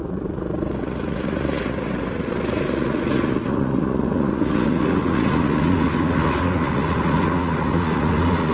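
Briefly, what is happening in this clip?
Eurocopter EC225LP helicopter flying low and close, its rotor beat and twin turboshaft engines growing steadily louder as it approaches.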